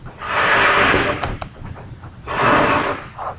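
Two hissing breaths, each about a second long and about two seconds apart, with a few light computer-mouse clicks between them.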